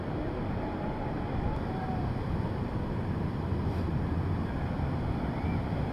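Steady rush of flowing hot-spring water, an even noise with no break.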